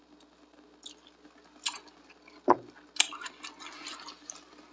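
Close-miked mouth sounds of eating and drinking: a loud gulp about two and a half seconds in, after a sip of soda through a straw, then wet chewing with small clicks and smacks.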